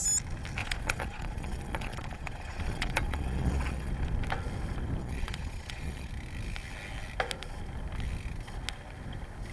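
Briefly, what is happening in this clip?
Road bike being ridden with the camera mounted on it: wind buffeting the microphone and tyre rumble over gravel and brick paving.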